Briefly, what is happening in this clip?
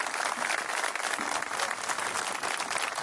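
A crowd applauding, with many hands clapping in a dense, steady patter.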